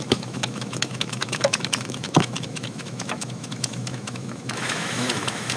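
A sheet being waved to fan a temperature sensor, crackling and clicking irregularly, with one sharper click about two seconds in. Near the end comes a brief rushing hiss of moving air.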